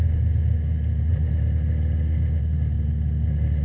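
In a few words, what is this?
race car engine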